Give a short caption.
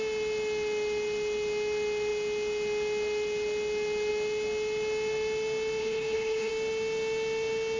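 Steady electrical whine in the Cessna 182RG's cockpit intercom audio, one strong mid-pitched tone with fainter higher tones, drifting slightly in pitch.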